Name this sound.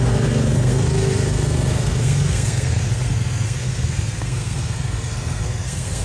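motor vehicle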